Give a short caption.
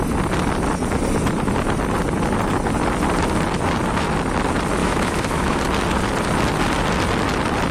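Wind rushing over the microphone of a moving motorcycle, mixed with engine and road noise.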